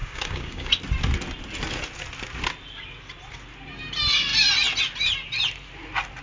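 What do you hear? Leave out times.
Caged Bengalese finches fluttering in a wire cage as a hand reaches in, with scattered knocks and rattles against the mesh.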